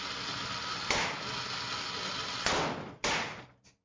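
Three gunshots about a second and a half, then half a second apart, on an indoor shooting range. Each shot is followed by a long echoing tail.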